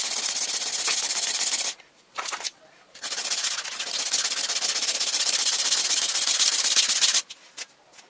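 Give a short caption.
Steel knife blade being sharpened on a whetstone.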